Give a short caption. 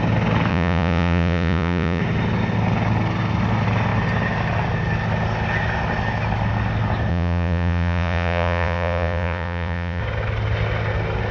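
Helicopter with a water-pickup hose flying away from a hover over the lake after filling up. Its rotor and turbine noise is steady.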